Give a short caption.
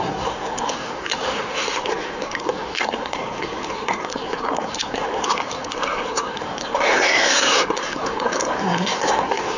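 Close-up chewing and mouth sounds of a person eating fried rice, with sharp clicks of chopsticks against the bowl scattered throughout.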